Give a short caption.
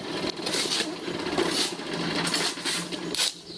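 Steel shovel scraping and scooping gritty slag-and-cement cinder-block mix out of a metal wheelbarrow and tipping it into the block mould, a run of short scrapes and crunches.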